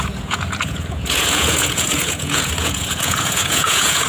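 Thin plastic bag rustling and crinkling as a hand handles it and puts small toys inside, in irregular scrunches that grow busier about a second in.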